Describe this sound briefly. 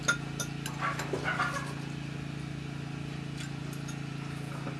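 A person slurping noodles and eating from a ceramic bowl, with sharp clinks of a fork or spoon against the bowl, over a steady low hum.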